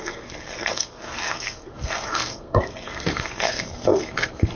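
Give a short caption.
Hands kneading and squeezing wet ground-meat meatloaf mixture in a glass bowl: irregular squelches and soft clicks.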